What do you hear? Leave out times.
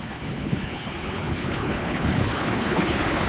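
Train running through the station.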